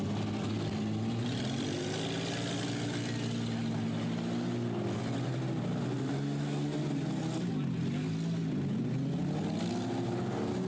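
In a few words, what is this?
car engine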